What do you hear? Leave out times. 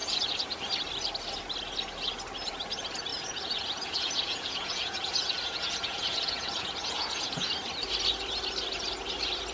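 European goldfinches twittering: a continuous stream of short, high chirps from a small flock, with a faint steady low hum underneath.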